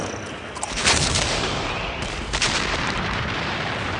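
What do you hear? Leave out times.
Battle sounds of gunfire and artillery fire.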